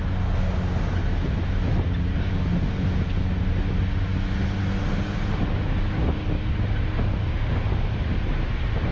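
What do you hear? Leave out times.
A 4x4's engine running steadily as it drives down a gravel track, with tyre and road noise and wind buffeting the microphone.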